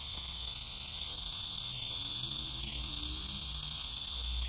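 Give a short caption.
Garden hose spray nozzle running a steady jet of water, rinsing cleaning solution out of a cotton air filter and splashing onto concrete.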